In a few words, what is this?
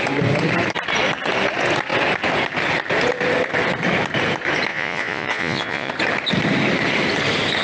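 table tennis ball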